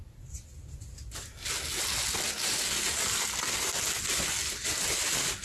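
Plastic merchandise bag crinkling and rustling as it is handled and opened. The sound starts about one and a half seconds in and stops shortly before the end.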